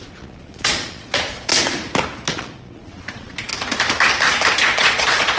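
A katana cutting through a rolled tatami mat on its stand: five sharp cuts in quick succession over about a second and a half, taking the mat down section by section. A couple of seconds of quick, dense tapping follows.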